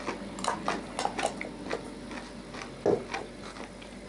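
Eating sounds at the table: chewing and mouth noises with scattered light clicks of forks on plates, and one louder short knock about three seconds in.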